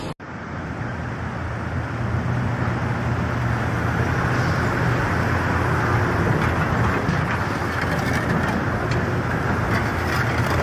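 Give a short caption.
Loud, steady roar of a swollen, muddy river in flood rushing past.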